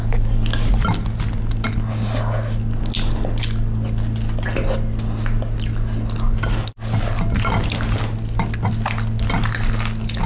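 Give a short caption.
Close-miked eating by hand: wet chewing and crunching of fried vegetables, with squishing as curd rice is mixed by hand, over a low steady hum.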